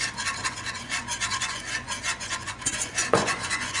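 Fast, rhythmic scraping strokes of a utensil mixing strawberry jam with water to make the soaking for a sponge cake, with a single knock a little after three seconds.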